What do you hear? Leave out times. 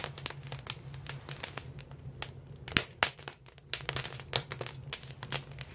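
Firewood burning in an agungi, a traditional Korean wood-fired firebox: constant irregular crackling and sharp pops over a steady low hum.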